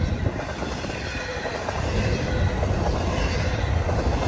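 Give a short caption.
Double-stack container well cars of a long intermodal freight train rolling past, wheels clattering and rumbling steadily on the rails.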